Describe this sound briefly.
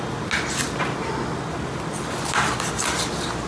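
Small kitchen knife slicing a tomato, the blade tapping a plastic cutting board in a handful of sharp, irregular taps.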